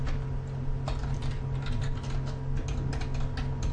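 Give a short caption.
Typing on a computer keyboard: a run of quick, irregular keystrokes with short pauses between bursts, over a steady low hum.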